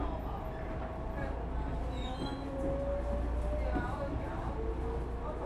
Sanmin District, Kaohsiung - inside the Trains
inside the Trains, Sony ECM-MS907, Sony Hi-MD MZ-RH1
高雄市 (Kaohsiung City), 中華民國